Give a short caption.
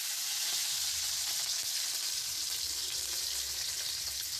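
Green beans and carrot pieces frying in hot oil in a metal kadai.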